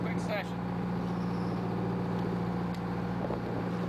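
Boat engine running with a steady, even low hum. A brief higher gliding sound comes about half a second in.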